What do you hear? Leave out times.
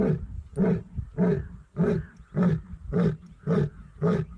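Asiatic lion roaring: two long, deep roars.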